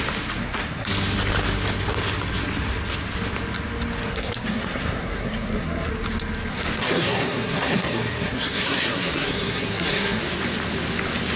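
Handling a backpack on the ground in dry grass and brush: rustling and rummaging noises, with a couple of sharp clicks in the middle, over a steady low hum.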